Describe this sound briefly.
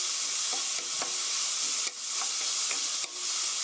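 Diced onion, garlic and carrot sizzling in hot grapeseed oil in a stainless steel pan while being stirred with a wooden spatula. The sizzle is steady, dropping briefly a few times as the vegetables are turned.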